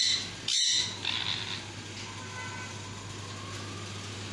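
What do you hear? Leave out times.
Sun conures screeching.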